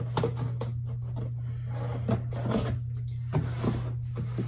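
Cardboard shipping box being handled and turned over: several sharp taps and knocks, the loudest nearly three seconds in, and a brief scraping rustle about a second later.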